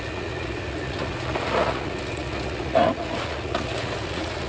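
100 series Toyota Land Cruiser engine running at low revs as the 4WD crawls slowly down a steep rutted track, a steady low drone. A short, sharp sound stands out about three seconds in.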